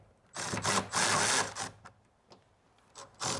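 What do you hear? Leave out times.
Cordless power driver running bolts into a car door tweeter mount.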